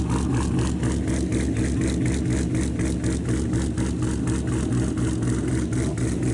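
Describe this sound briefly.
Corvette V8 idling through its exhaust, a steady, evenly pulsing note.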